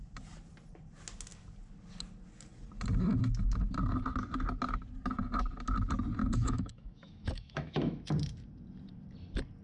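Hand ratchet clicking as it snugs a fender liner bolt: a run of quick clicks through the middle, then a few separate clicks and knocks.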